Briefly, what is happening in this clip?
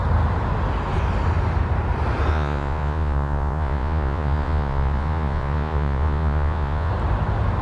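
Steady road-traffic noise with the low hum of vehicle engines.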